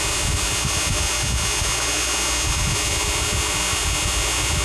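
Steady background room noise: a constant hiss with an uneven low rumble.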